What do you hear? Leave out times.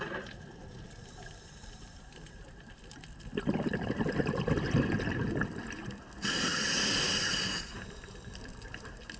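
Scuba regulator breathing underwater.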